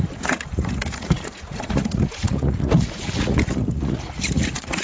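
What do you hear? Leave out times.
Wind buffeting the microphone in uneven gusts aboard a small open boat at sea, with water splashing and slapping at the hull now and then.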